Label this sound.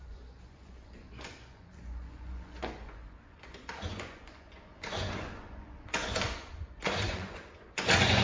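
moped engine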